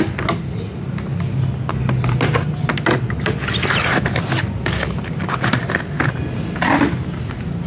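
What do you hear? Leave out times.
Stiff clear plastic blister packaging being handled and pressed back over a packaged water pump plier: irregular crinkles and sharp plastic clicks.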